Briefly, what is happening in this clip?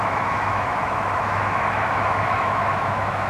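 Steady roadside traffic noise, a continuous rumble and hiss with a faint drifting whine and a low engine hum under it.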